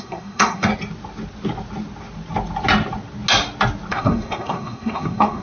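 Screwdriver turning a screw into a metal box cover: faint, scattered ticks and clicks, with a sharper click about three seconds in.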